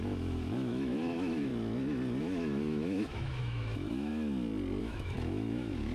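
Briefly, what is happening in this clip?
2024 KTM 300XC two-stroke dirt bike engine, fitted with a 9-ounce clutch weight, being ridden.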